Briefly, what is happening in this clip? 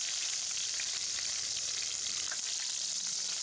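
Loud sizzling hiss of food frying in a hot pan over a wood fire.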